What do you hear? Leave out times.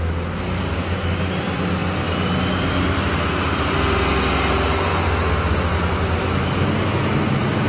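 Diesel engines of front-end wheel loaders and a dump truck driving past in a convoy: a loud, steady low hum of heavy engines, with a faint high whine over it.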